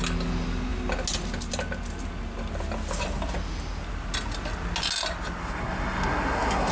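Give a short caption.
Small metal parts and a screwdriver clinking and tapping against a Tomos A35 moped engine's cases during reassembly.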